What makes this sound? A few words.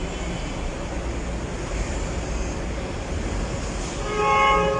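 horn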